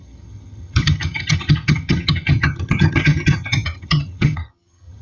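Fast typing on a computer keyboard: a dense run of key clicks that starts about a second in and stops about a second before the end.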